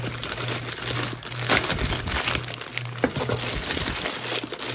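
Plastic mailer bag being torn open and crumpled by hand: continuous crinkling with a couple of sharper crackles.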